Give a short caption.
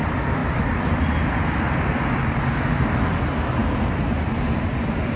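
City park ambience: a steady rumble of distant road traffic, with faint short high bird chirps scattered through it.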